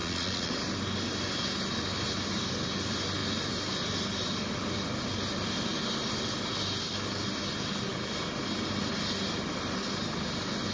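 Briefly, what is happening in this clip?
Large turbine helicopter running on the ground with its main rotor turning. The engine and rotor noise is loud and steady, with no rise in power.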